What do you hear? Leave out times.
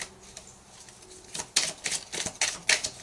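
Tarot cards being shuffled by hand.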